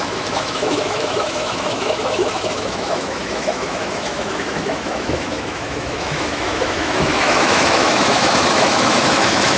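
Pond water running in through a just-opened bottom valve to fill a newly installed drum filter chamber on its first fill. The flow is a steady trickling rush that grows louder and fuller about six and a half seconds in.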